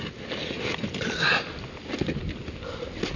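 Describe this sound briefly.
Climber's gloved hands and boots scraping and crunching on snow and granite while scrambling, over a steady low rumble.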